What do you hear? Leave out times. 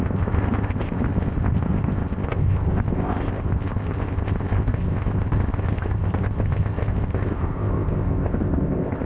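Steady wind noise buffeting the microphone in a moving vehicle, over a constant low rumble of the vehicle on the road.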